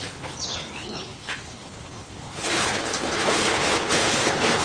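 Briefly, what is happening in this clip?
Small birds chirping.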